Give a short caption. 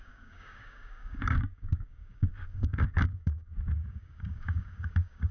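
Inline hockey rink noise at the players' bench.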